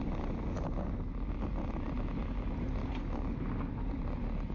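Steady wind rumble on the microphone of a camera on a moving road bike, with road noise beneath.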